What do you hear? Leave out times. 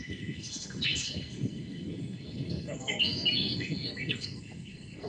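Hands stirring damp fishing groundbait mixed with maggots in a plastic bucket, a soft continuous grainy rustle.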